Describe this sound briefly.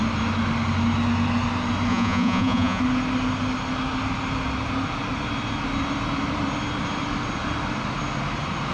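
Boeing 767-300ER's jet engines running as the airliner taxis away.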